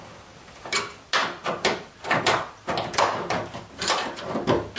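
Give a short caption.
Thin car-body sheet steel being pried, torn and bent at a cut-open subframe mount, by hand and with a hand tool: irregular metallic clanks, creaks and scrapes.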